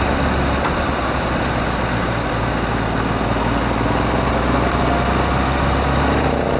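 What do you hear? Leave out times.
Sport motorcycle engine running under way at riding speed, with wind rush.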